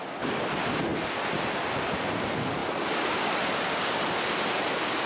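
Floodwater of a monsoon-swollen river rushing, a steady noise that steps up in loudness about half a second in and again around three seconds in.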